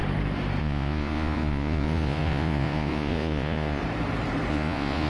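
Steady roadside traffic noise on a highway. A motor vehicle's low engine hum is heard for the first half and fades out about halfway through.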